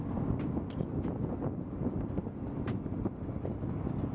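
Fishing boat's engine running steadily, with wind on the microphone. A few sharp knocks sound over it, the loudest about three seconds in.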